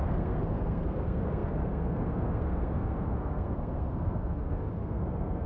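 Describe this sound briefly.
Loud, steady rush of wind buffeting a GoPro microphone mounted on an FPV drone flying fast in strong wind, heaviest in the low end.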